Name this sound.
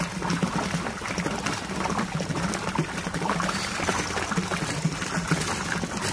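pond fountain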